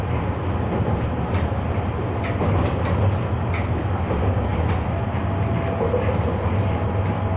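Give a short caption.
Stadler low-floor tram running along the track, heard from inside the car near the cab: steady rolling and traction rumble with a low hum and scattered clicks.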